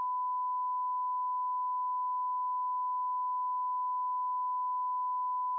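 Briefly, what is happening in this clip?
Continuous 1 kHz sine-wave line-up tone, the reference tone that goes with television colour bars, steady in pitch and level.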